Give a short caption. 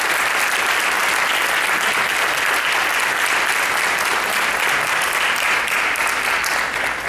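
Audience applauding, steady and dense throughout.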